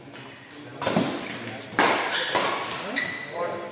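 Badminton rally echoing in a large hall: two sharp racket strikes on the shuttlecock, about one and two seconds in, followed by players' and spectators' voices.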